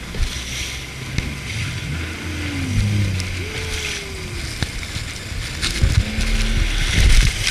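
Water rushing and splashing against an inflatable boat's hull as it runs through surf, swelling and fading over a low rumble. There are a few sharp slaps, and the loudest splash comes near the end as spray breaks over the side.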